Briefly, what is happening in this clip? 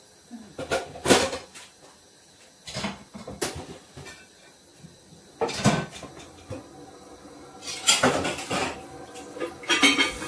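Dishes and cutlery clattering as plates are handled and stacked during kitchen clean-up: a string of separate clinks and knocks at uneven intervals, with no steady sound between them.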